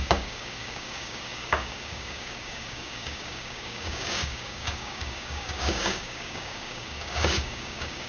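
Chef's knife slicing through a Korean radish onto a plastic cutting board: about six separate knocks of the blade meeting the board, spaced a second or two apart.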